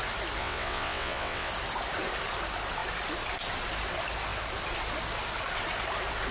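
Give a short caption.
Steady, even rushing noise like running water, with a low hum underneath.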